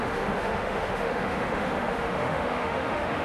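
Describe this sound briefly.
A passenger train runs past close by: Mk1 coaches rolling over the rails with a steady rumble.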